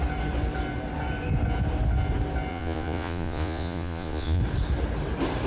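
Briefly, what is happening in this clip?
JR East E353 series limited express electric train approaching the platform.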